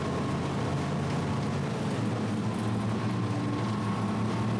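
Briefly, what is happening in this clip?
Type 94 Beach Minelayer Vehicle's engine running steadily under way, heard from the vehicle's open top deck.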